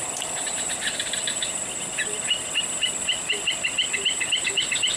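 Outdoor wildlife sounds: a steady high-pitched insect drone, and from about two seconds in a fast run of short repeated chirps, about five a second, growing louder.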